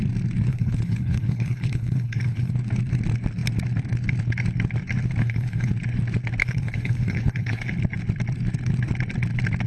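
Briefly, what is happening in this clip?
Mountain bike ridden fast over a rough grass and dirt trail, heard through a GoPro action camera: a steady loud rumble of wind on the microphone and tyres on the ground, with constant small rattles and clicks from the bike.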